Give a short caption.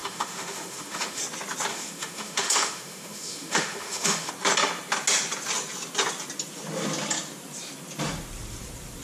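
Kitchen clatter of utensils and a drawer: irregular clicks, knocks and rattles of metal and dishware being handled, with a few louder clanks among them.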